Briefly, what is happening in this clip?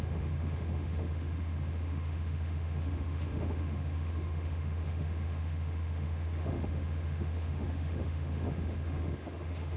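Steady low engine drone of a moving vehicle, with a few faint knocks.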